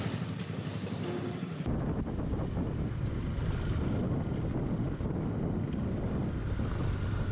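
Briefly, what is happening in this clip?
KTM Duke 390's single-cylinder engine running at low road speed, with wind buffeting the microphone.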